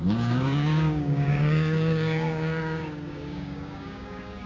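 A racing engine at high revs: its pitch climbs sharply about half a second in, holds high for a couple of seconds, then fades away.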